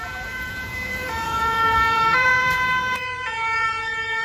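Emergency vehicle's two-tone siren, alternating a high and a low note about once a second. It grows louder, then fades and stops as the vehicle passes, over a low traffic rumble.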